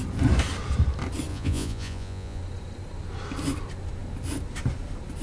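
Pencil scratching on a block of ash wood as a spoon outline is drawn, in short, irregular strokes.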